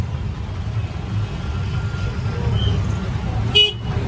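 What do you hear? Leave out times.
Busy market-street traffic heard from a riding electric rickshaw: a steady low rumble of engines and road noise.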